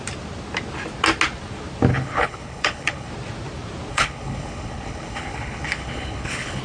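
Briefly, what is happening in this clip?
Scattered sharp plastic clicks and taps, about eight or nine, from handling a wireless keyboard's underside and battery compartment cover.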